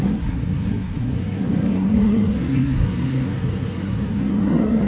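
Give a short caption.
Dodge Challenger R/T's 5.7-litre Hemi V8 heard from inside the cabin, pulling the car along at low road speed. Its note rises and falls in pitch as it works through the revs.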